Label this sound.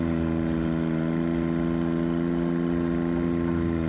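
tractor engine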